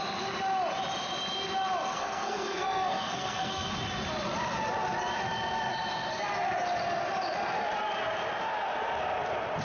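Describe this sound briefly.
Live basketball play on a wooden gym court: the ball bouncing as it is dribbled, sneakers squeaking, and players and coaches calling out, all echoing in the hall.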